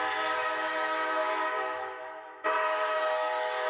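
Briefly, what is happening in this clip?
The San Diego Gulls' ice hockey goal horn sounding two long blasts of several steady tones together.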